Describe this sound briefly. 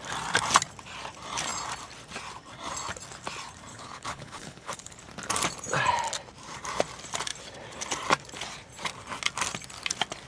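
A knife shaving thin curls off split firewood and scraping and peeling stringy bark from a log. It comes in bursts of short rasping, crackling strokes.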